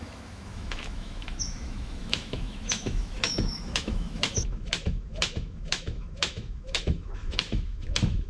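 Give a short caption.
Skipping with a jump rope.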